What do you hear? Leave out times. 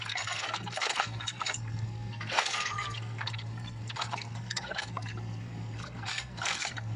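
Hydraulic rock hammer on a Bobcat 331 mini excavator breaking up a concrete slab, with the machine's engine running steadily underneath.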